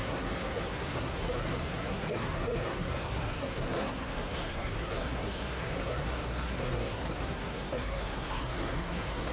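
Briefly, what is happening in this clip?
Steady rain falling and pattering on surfaces, with scattered louder drips.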